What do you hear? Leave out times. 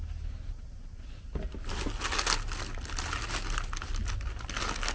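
Packaging being handled and crumpled, crinkling and rustling.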